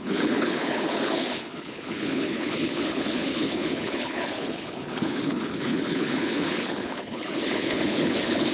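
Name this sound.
wind and snow sliding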